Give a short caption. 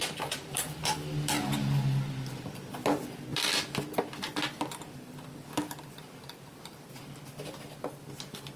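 Small metal and plastic parts (a metal shaft, timing pulleys, a motor and PVC end caps) being picked up and set down on a cutting mat.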